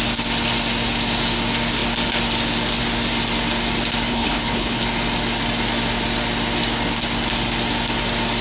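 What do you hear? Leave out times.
Rice cakes frying in a nonstick pan: a steady sizzle over a constant low hum, with a few light taps of a spatula.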